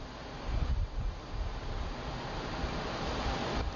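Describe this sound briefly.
Wind buffeting the microphone over the rush of the sea along a ship's side, in uneven gusts with a heavy low rumble.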